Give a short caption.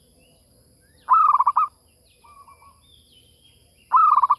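Zebra dove (merbuk) calling, as played for a lure call.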